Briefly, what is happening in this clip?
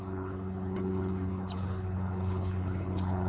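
An engine's steady drone, one held pitch growing gradually louder, with a few sharp clicks over it.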